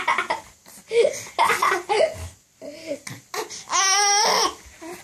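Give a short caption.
Baby girl laughing in rapid, breathy bursts as an adult tickles her chest.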